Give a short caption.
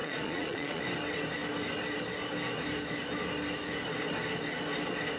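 Small lathe running: a steady mechanical whine with several held tones over a broad rushing noise.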